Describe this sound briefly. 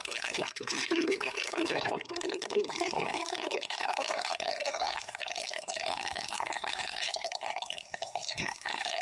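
River water heard through a submerged camera's microphone.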